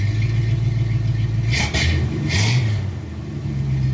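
Old Chevrolet half-ton pickup's engine running and blowing heavy smoke, revved in two sharp blips about one and a half and two and a half seconds in, its pitch rising and falling. The sound cuts off suddenly near the end.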